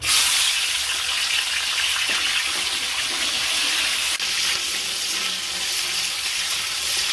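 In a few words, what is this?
frying food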